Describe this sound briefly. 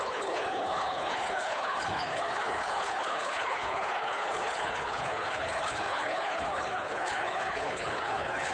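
Basketball bouncing on a hardwood gym floor during live play, a run of short sharp strikes, over steady crowd chatter from the bleachers.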